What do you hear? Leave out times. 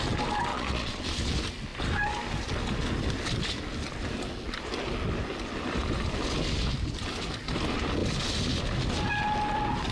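Kona Process mountain bike running fast down a dirt forest trail: tyres rolling over dirt and leaves, and the bike rattling over bumps, with wind buffeting the microphone.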